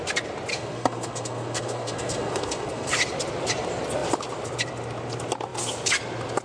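Tennis rally on a hard court: rackets striking the ball in sharp pops a second or two apart, with quieter clicks between, over a steady arena murmur.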